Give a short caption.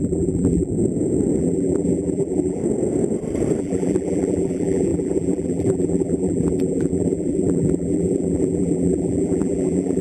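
Mountain bike descending a dirt trail at speed: a loud, steady rush of wind buffeting the camera microphone mixed with tyre rumble, with a few small clicks and rattles from the bike.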